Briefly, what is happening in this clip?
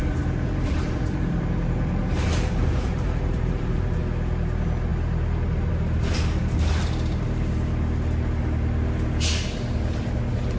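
A bus's engine and road noise heard from inside the passenger saloon while it drives.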